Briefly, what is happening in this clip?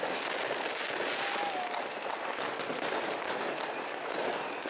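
Many fireworks going off at once, rockets and firecrackers cracking and banging from all around in a dense, unbroken barrage, typical of mass private New Year's Eve fireworks across a city.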